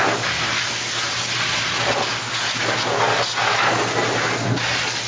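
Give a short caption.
Compressed air hissing loudly from a blow gun as it blows dust out of a refrigerator's condenser coil.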